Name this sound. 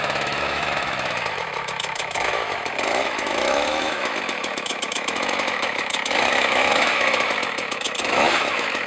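percussion hammer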